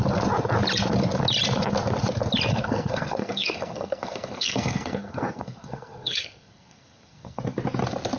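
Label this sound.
budgerigar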